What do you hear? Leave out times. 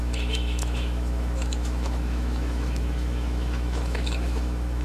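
Close-miked eating sounds: chewing with scattered sharp crunches of crispy chips and soft mouth sounds, over a steady low electrical hum that runs under everything.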